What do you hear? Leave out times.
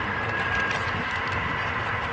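Model railroad freight cars rolling past.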